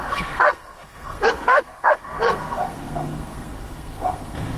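Large dog barking five times in quick succession, sharp single barks over about two and a half seconds, followed by a few faint short calls.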